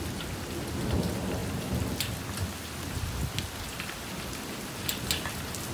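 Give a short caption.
Gusty storm wind rushing through tree foliage and buffeting the microphone.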